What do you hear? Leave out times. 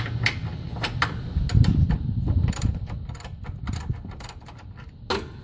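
A ratchet socket wrench with an extension clicking in short, irregular runs as it is swung back and forth to loosen a half-inch bolt, with sharp metal clinks and knocks between the runs.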